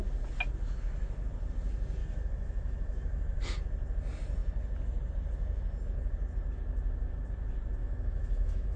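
Scania truck's engine and road rumble heard from inside the cab, a steady low drone. There are a couple of short clicks at the start and a brief hiss about four seconds in.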